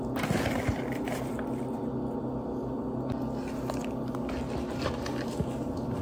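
Hands gathering chopped herbs off a wooden cutting board and setting green onions down on it. There is soft handling noise with a few light knocks on the board, the loudest about half a second in, and fainter ones near the end, over a steady low hum.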